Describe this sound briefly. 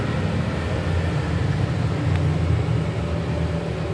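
Steady low background rumble with a hiss.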